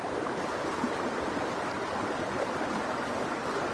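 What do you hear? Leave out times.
Fast-flowing woodland stream rushing steadily over leaf litter and rocks.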